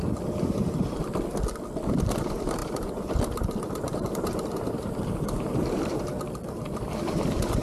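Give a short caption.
Mountain bike rolling down a dirt trail: tyres on packed dirt and grit, with the bike rattling and knocking over bumps and wind buffeting the camera's microphone.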